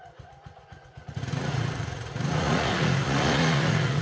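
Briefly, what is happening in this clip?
A small engine running, with a throbbing, slightly wavering pitch.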